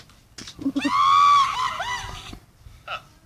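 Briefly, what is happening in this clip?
A short breathy burst of noise.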